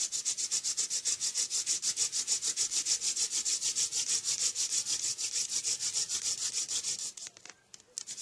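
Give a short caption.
Hand-drill spindle twirled between the palms and grinding into a goldenrod gall hearth: a fast, rhythmic, hissing friction noise, made to build hot dust for a fire-by-friction ember.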